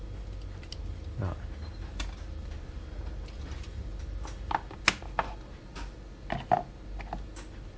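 Handling noise: a few scattered light clicks and taps as a battery-powered soldering iron and solder wire are handled, most of them bunched together in the second half, over a steady low hum.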